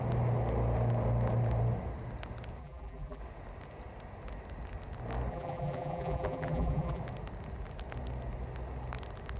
Polerady, Czech Republic - Insistent sound from the Best factory with rain
Recorded on a very dark wet October evening. The rain is hitting my coat, which leaks. Best make stone, tiles and concrete architectural products.
20 October